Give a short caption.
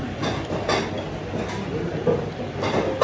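Chopsticks and ceramic tableware clinking several times at a meal, over a low murmur of voices and room hum.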